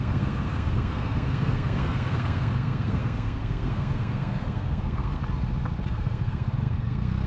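Kawasaki Versys 650's parallel-twin engine running steadily under way, heard from the rider's seat.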